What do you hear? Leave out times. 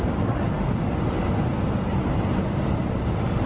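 Steady cabin noise of an Airbus A320 descending on approach, heard from inside at a window seat over the wing: the drone of the engines and the rush of air, strongest in the low range and even throughout.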